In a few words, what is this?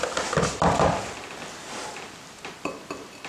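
spoon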